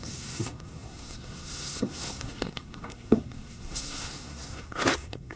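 Jacket rustling and a few light clicks and knocks from handling a scoped bolt-action .22 rifle on a bench rest while settling in to shoot. The sharpest knock comes about three seconds in, and there is a brief scraping rustle near the end.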